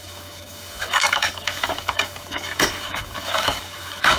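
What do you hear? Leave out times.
Plastic LEGO bricks clicking and tapping as they are pressed into place and handled.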